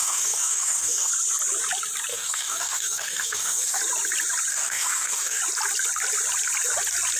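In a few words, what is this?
flowing water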